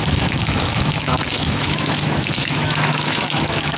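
Water trickling and splashing, with many small scattered drips and a faint steady low hum.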